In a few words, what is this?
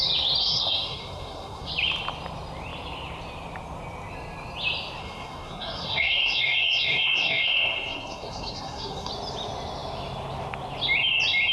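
turkey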